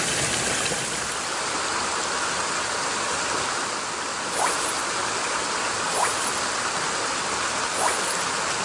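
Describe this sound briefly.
Mountain stream water flowing steadily.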